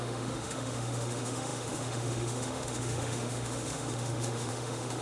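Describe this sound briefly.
Mexican rice simmering on low heat in a pot: the tomato broth bubbles and crackles finely through the rice, over a steady low hum.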